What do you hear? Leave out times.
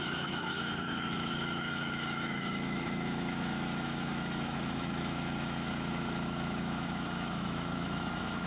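Mower engine running steadily while cutting through tall, dense weeds.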